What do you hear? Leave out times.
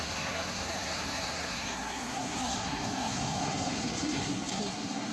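Diesel farm tractor engines running, their speed rising and falling several times as they are revved.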